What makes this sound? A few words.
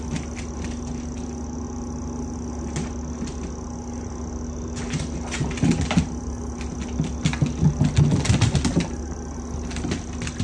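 dog claws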